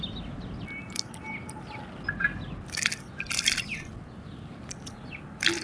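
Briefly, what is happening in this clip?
Water splashing and dripping as house sparrows bathe in a shallow puddle: short, sharp splashes at irregular intervals, some in quick clusters, over a faint steady hiss.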